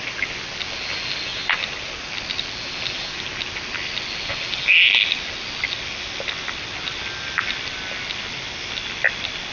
Utena aeroclub, Lithuania, in the pond
15 October, ~14:00